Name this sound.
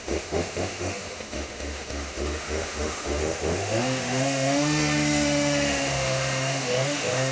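chainsaw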